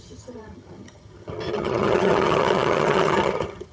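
Baby Lock Celebrate serger stitching a knit waistband seam in one short run: it speeds up about one and a half seconds in, runs briefly at full speed, and stops just before the end.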